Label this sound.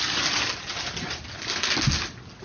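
snack bag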